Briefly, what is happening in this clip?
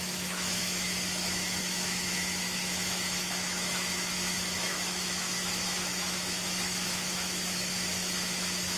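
Baker Blue Streak 3650E bandsaw mill with its 50 HP motor running steadily: a constant hum under a high hiss.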